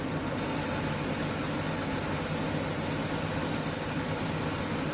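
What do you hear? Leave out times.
A vehicle engine idling steadily, a low even hum under a constant hiss.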